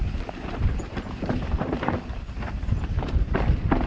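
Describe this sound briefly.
Mountain bike riding fast down a rough trail: a steady noisy rumble of tyres over dirt and stones, broken by many sharp clicks and knocks as the bike rattles over roots and rocks.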